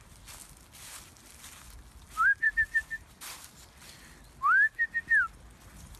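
A person whistling a dog-calling whistle, twice. Each call is a rising note followed by quick short notes, and the second call ends on a falling note.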